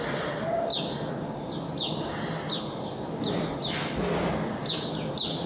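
Small birds chirping over steady outdoor background noise: many short, quick falling chirps repeated throughout. Two brief rustling bumps a little past the middle.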